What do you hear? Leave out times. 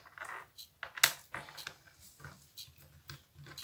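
Cured epoxy resin pieces being pushed out of flexible silicone molds and set down on a cutting mat: scattered light clicks and taps, with a few stretches of rustling handling noise.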